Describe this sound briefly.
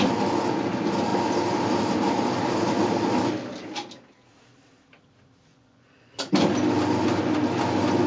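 Boxford lathe running under power while taking light screwcutting passes on an internal thread.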